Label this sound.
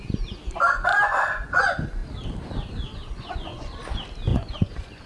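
rooster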